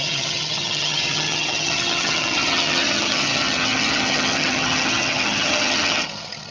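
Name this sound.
tractor engine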